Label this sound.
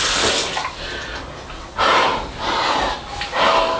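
water tap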